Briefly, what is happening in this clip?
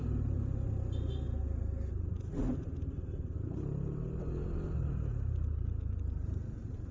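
Yamaha Aerox 155 scooter's single-cylinder engine and CVT running in slow traffic.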